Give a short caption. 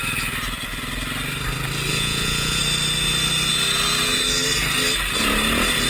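Dirt bike engines heard from the rider's helmet, pitch rising and falling as the throttle opens and the bike shifts gears, with a steady rush of wind and road noise.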